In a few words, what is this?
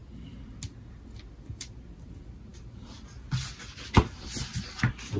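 game pieces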